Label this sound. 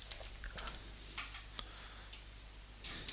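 computer keyboard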